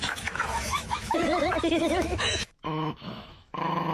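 Dogs vocalizing in two short clips. First a dog's wavering, whining call; then, after a break, a Chihuahua growling in two short bouts.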